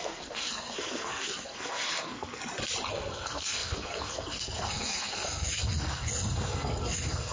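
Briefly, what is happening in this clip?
Dry bamboo leaves and twigs crackling and rustling as someone moves through thick leaf litter and brush.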